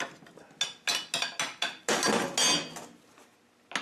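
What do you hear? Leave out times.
Steel gearbox parts clinking and knocking together in quick clusters as a part is worked back and forth on the R380 gearbox mainshaft. The part is stuck and won't slide off.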